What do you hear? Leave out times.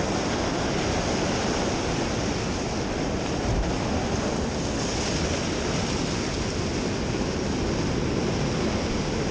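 Ocean surf washing and breaking over the jetty rocks below, a steady rushing noise mixed with wind buffeting the microphone.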